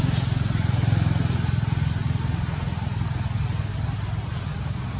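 A small engine running steadily: an even low hum with a light hiss above it, easing off slightly in the second half.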